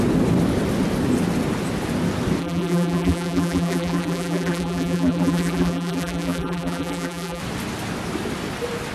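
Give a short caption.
Heavy rain falling steadily.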